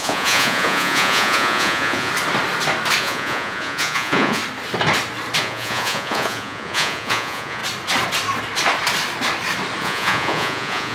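An engine or motor running steadily, with frequent sharp knocks and clacks over it.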